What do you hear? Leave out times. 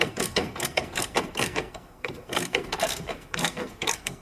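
A ratchet spanner clicks rapidly in long runs as a nut holding a dashboard panel is undone.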